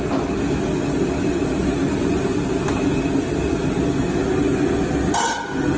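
High-output gas burner (plum-blossom burner) burning on high flame under a stockpot, with a steady low rushing noise. About five and a half seconds in, there is a sharp metallic clink as the stainless steel lid is lifted off the pot.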